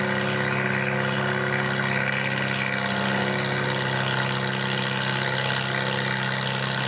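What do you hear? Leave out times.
Antique Farmall tractor engine pulling a weight transfer sled.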